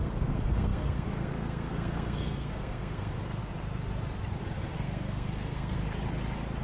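Motor vehicle engine running while driving, a steady low hum.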